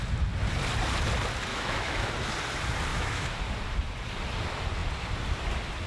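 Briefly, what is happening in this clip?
Strong wind with heavy buffeting on the microphone and waves washing on a shore.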